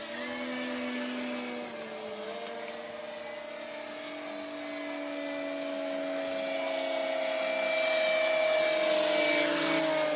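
Whine of the electric motors and propellers of several E-flite Cessna 150 foam RC planes in flight, several steady tones at slightly different pitches drifting as the throttles change. It grows loudest as one plane passes low about nine seconds in, then drops in pitch as it goes by.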